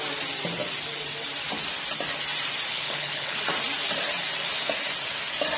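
Corn kernels sizzling in a frying pan as they are stirred with a spoon, which knocks against the pan now and then.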